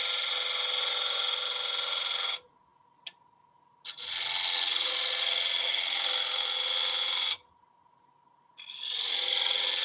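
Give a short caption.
Turning gouge cutting into a spinning wooden blank on a wood lathe, most likely oak, with shavings coming off.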